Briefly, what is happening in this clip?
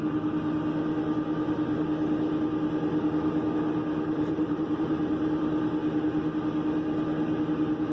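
Tractor engine running steadily under load, pulling a New Holland haybine (mower-conditioner) that is cutting hay: a constant, unbroken drone with a steady hum.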